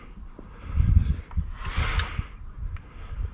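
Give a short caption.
Geese honking in a series of short calls.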